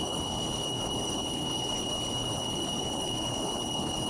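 Cessna 172's engine and propeller running steadily in the cockpit during the climb after takeoff, with a steady high-pitched whine over the drone.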